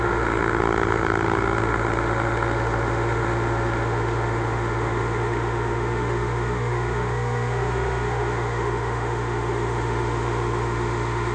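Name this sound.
dirt bike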